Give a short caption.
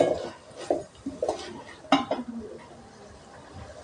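Large metal spoon stirring chopped tomatoes, onions and green chillies in a metal pot.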